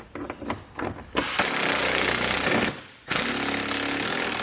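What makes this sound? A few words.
impact driver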